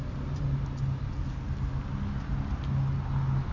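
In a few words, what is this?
traffic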